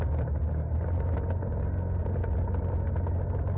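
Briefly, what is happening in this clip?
ATV engine running at steady riding speed, loud and close, with a slowly wavering whine over a heavy low rumble.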